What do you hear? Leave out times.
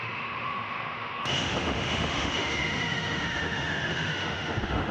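Boeing B-52H bomber's eight TF33 turbofan engines at takeoff power as it lifts off and climbs away: a steady jet whine.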